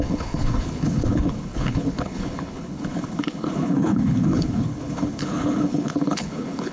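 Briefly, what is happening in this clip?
Wind rumbling on a camera microphone, with footsteps and scattered small knocks and clicks.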